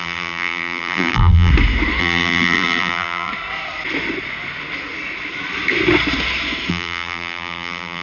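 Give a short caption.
Ice-hockey rink sounds heard from inside the goal: skate blades scraping the ice and a few sharp knocks of puck and stick impacts.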